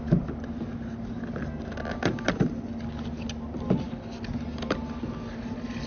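Shotgun shells clicking and knocking as they are handled and pushed into the cartridge loops of a hunting vest, about five sharp clicks, the loudest a close pair about halfway through. A steady low hum runs underneath.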